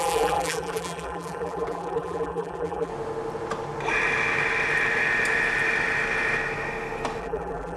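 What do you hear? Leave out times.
Heavy metal lathe turning a bar of 1045 steel: the geared headstock runs with a steady whine under a dense hiss from the cut, with scattered ticks of chips.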